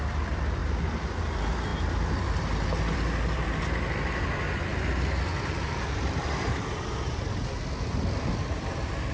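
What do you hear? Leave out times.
A line of large modern diesel tractors (John Deere, Claas, Massey Ferguson, New Holland) drive slowly past one after another, their engines running with a steady low drone that swells as each one comes close.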